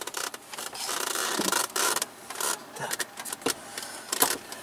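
Irregular scraping and rustling with sharp clicks and knocks, as a car's dashboard panel is pushed and worked into place by hand. A longer scraping stretch comes about a second in, and separate knocks follow later.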